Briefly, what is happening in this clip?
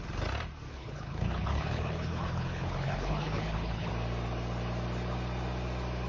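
Isuzu 4HF1 4.3-litre four-cylinder diesel engine running: idling.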